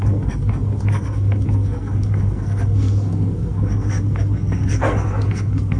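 Stylus tip tapping and scratching on a tablet's glass screen while writing, a run of small, irregular ticks over a steady low hum.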